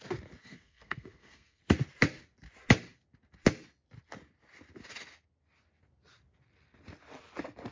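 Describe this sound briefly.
Hands squeezing and stretching a filled latex balloon: rubbery crackling with a run of sharp snaps and clicks, a short pause.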